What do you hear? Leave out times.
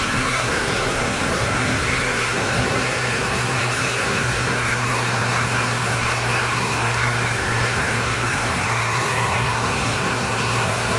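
Steady engine drone with road noise, heard from close behind a tour coach climbing a steep hill. A low hum holds one pitch throughout, with no gear changes or revving.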